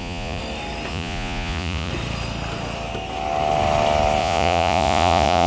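An engine running steadily with an even hum, growing louder about three and a half seconds in.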